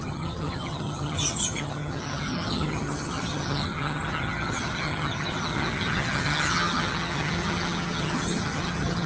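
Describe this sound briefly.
Outdoor ambience.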